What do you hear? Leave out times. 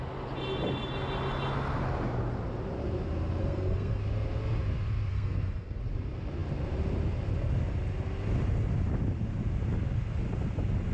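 Street traffic: vehicle engines running with a steady low rumble, and wind buffeting the microphone.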